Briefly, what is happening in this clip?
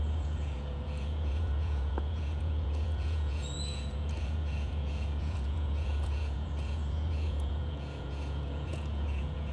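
A steady low hum with slow swells in level, like a machine running nearby.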